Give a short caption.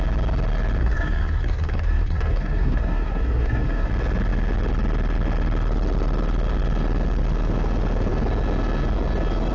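Tour helicopter running steadily, heard from inside the cabin: a loud low rotor thrum with steady high whining tones over it.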